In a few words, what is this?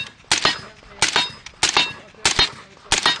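rifle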